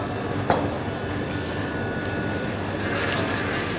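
Low steady background hum, with a light click about a second in and another near the end.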